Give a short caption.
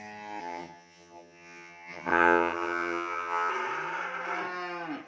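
Cattle mooing in several calls.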